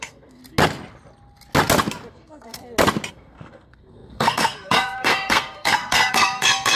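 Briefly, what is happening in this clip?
Gunfire from two cowboy action shooters at steel targets. A few spaced shots open.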